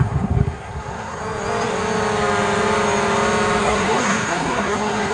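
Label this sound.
drone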